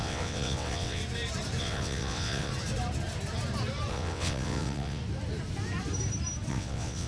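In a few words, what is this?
car engine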